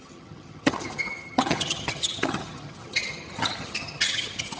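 Tennis rally on an indoor hard court: sharp pops of the ball off the rackets and the court, starting with the serve about a second in, with a few short shoe squeaks between the hits.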